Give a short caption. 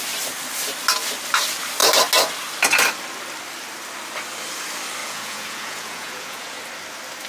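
Noodles sizzling as they stir-fry in a wok over a gas burner.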